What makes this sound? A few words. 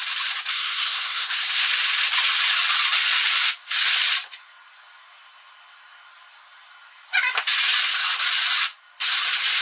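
woodworking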